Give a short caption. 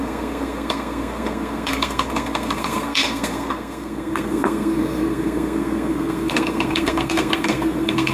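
Typing on a custom LCK75 mechanical keyboard with lubed and filmed C3 Kiwi tactile switches, lubed C3 stabilizers and Drop MT3 keycaps: a steady stream of keystroke clacks.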